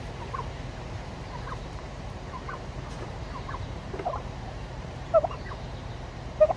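Domestic white turkeys making short, rising calls again and again, with two louder calls near the end.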